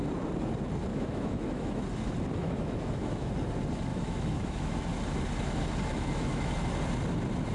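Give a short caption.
Mercedes-Benz Actros 4143 dump truck's diesel engine running steadily while its hydraulics raise the tipper body to dump a load of soil.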